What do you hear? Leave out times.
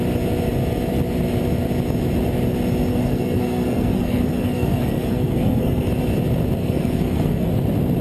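Renault Clio Cup race car's four-cylinder engine heard from inside the cockpit, held at a steady high pitch at full throttle, with wind and road noise.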